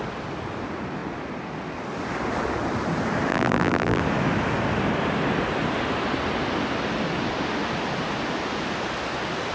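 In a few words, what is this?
ocean surf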